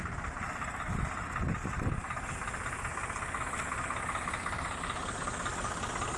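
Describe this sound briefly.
Swaraj 744 FE three-cylinder diesel tractor engine running under load as it tows a stuck trolley through mud on a rope.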